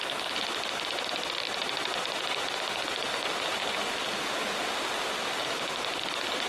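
Daubenton's bat echolocation calls heard through a heterodyne bat detector tuned to 35 kHz: rapid dry clicks over the detector's steady hiss. The click train thins out briefly about two-thirds of the way through, then picks up again.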